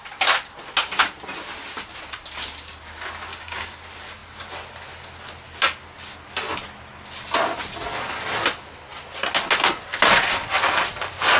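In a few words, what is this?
clatter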